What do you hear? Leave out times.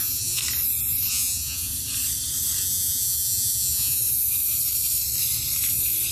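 Aerosol spray paint can hissing in two long sprays of red paint onto old skis.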